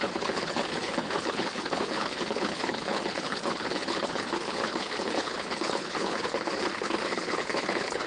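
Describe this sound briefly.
Steady rain, an even hiss of many small drops that holds at one level without a break.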